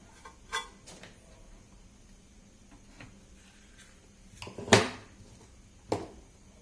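Hard plastic tools and parts knocked and set down on a tabletop while the hot glue gun is put aside and a battery holder is picked up: a handful of sharp knocks, the loudest about four and a half seconds in.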